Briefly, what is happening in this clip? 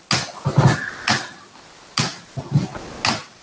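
Soft clicks and taps on a computer, about a dozen at irregular intervals, as the on-screen whiteboard is scrolled.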